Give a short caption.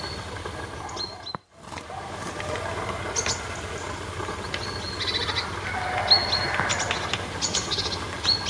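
Small birds chirping faintly in the background, with many short high chirps repeated throughout.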